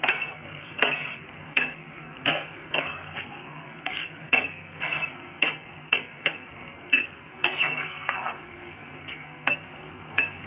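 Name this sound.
spoon in pot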